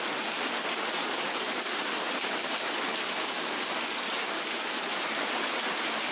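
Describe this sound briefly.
Heavy rain falling steadily during a thunderstorm.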